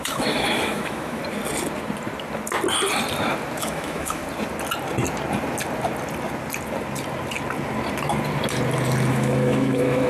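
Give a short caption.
Close-miked eating sounds of a man having soup and beef: chewing, sipping broth and sharp mouth clicks and smacks scattered throughout.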